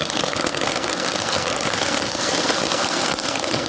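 'Spiderman' ground-fountain firecracker burning, spraying sparks with a steady hiss and a dense, rapid crackling.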